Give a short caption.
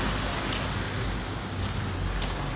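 Wind buffeting the microphone: a steady rushing hiss over a heavy, wavering low rumble.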